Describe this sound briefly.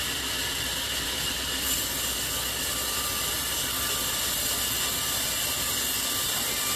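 Sawmill machinery running steadily with a loud, even noise.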